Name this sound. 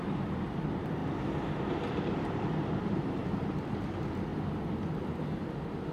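engine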